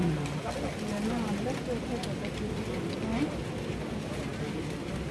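Indistinct voices of people talking at moderate level over a steady outdoor background, with no words clear.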